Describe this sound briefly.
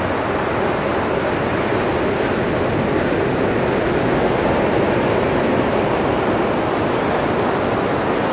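Surf of small waves breaking and washing up a beach, a steady rushing noise that swells slightly now and then.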